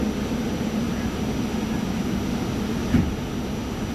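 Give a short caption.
R44 subway car on the Staten Island Railway giving a steady rumble and hum.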